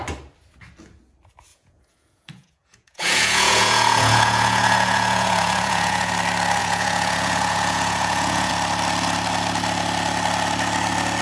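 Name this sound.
jigsaw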